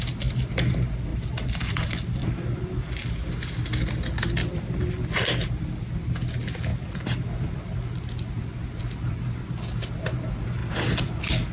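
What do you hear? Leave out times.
Scissors snipping through 1 mm Black Cat foam grip tape: quiet.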